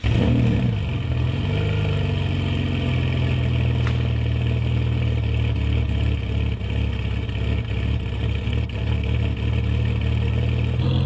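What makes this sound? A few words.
car engine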